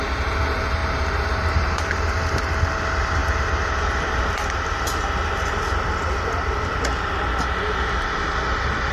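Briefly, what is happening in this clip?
Tractor engine running steadily: a continuous low rumble with a faint steady tone above it and a few sharp clicks.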